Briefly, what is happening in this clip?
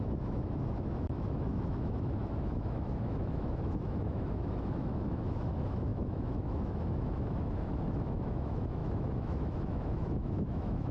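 Steady road and wind noise from a car driving at speed: a constant low rumble of tyres on the road mixed with rushing wind, with no change in level.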